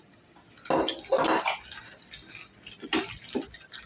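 Water poured from a bowl onto dried Bombay duck fish in a ceramic dish, splashing for under a second, then hands rinsing the fish, with a sharp knock about three seconds in and a few clinks of the dishes. This is the first rinse that washes grit out of the dried fish.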